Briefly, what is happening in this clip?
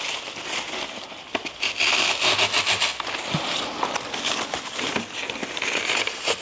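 Leaves of foliage stems rustling and crinkling as they are handled and pushed through chicken wire into a block of dry floral foam.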